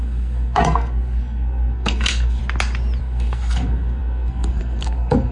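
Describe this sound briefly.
Scattered knocks, clicks and clatter of objects being handled over a steady low hum.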